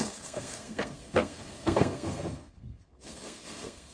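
Thin plastic shopping bag rustling and crinkling in short, irregular snatches as items are pulled out of it, with a few light knocks of packaged goods. It goes quieter about three seconds in.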